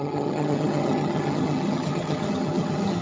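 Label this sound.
train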